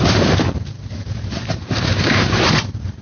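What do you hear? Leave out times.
Rustling and handling noise from a fabric school backpack being moved about as folders are taken out of it.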